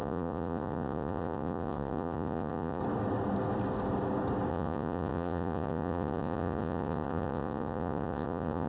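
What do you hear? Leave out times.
Steady vehicle engine drone heard from inside the cabin, with a constant mid-pitched hum running through it.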